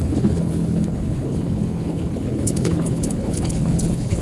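A motor running steadily: an even low hum with a few faint clicks about two and a half seconds in.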